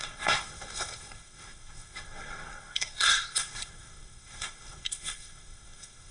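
Handheld corner rounder punch snapping shut on cardstock, one sharp click about a third of the way in and a smaller one just after, with paper and punch being handled around it.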